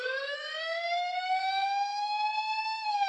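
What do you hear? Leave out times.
Mock emergency-alert warning siren wailing in a repeating cycle.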